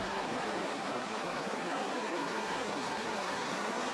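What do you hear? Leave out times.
Small mountain stream rushing over stones, a steady even sound of running water.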